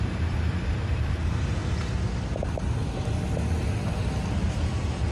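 Steady low rumble of distant road traffic, with a few short faint chirps about two seconds in; the crossing bell is not ringing.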